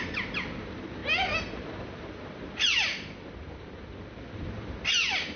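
Alexandrine parakeet squawking: a quick run of short falling calls at the start, then single harsh screeches that drop in pitch, about one, two and a half and four and a half seconds in.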